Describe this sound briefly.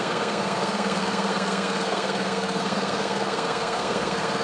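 Hidea HDF6HS four-stroke 6 hp outboard motor running steadily at an even pitch, its fuel supply cut off so that it burns the petrol left in the carburettor before storage.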